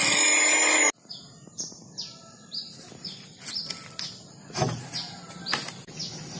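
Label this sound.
power tool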